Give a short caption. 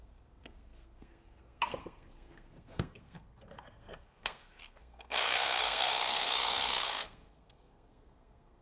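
Open-end wrench clicking on the hex of a BMW N62 V8's exhaust camshaft as it is turned against the valve springs: a few sharp metallic clicks and knocks.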